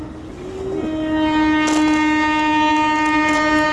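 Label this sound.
train horn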